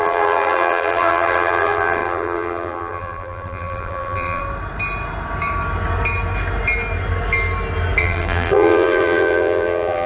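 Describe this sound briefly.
Diesel locomotives of a Norfolk Southern intermodal train pass while the lead unit sounds its air horn in three long blasts.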